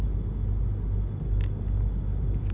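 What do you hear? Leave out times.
Car being driven, heard from inside the cabin.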